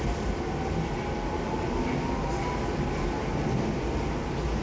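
Inside the cabin of an airport people-mover train running along its guideway: a steady low rumble with a faint whine.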